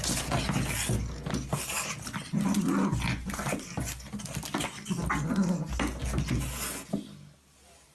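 A small dog and a cat fighting: growling and snarling with scuffling, stopping about seven seconds in.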